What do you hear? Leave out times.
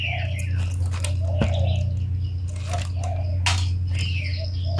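Small birds chirping in quick, repeated calls, with a few sharp clicks and rustles from a caged spotted dove moving its wings against the wire cage, over a steady low hum.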